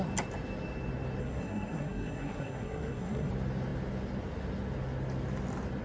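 A low, steady hum and rumble over a hiss, with a couple of faint clicks under half a second in and a faint high tone that stops about two and a half seconds in.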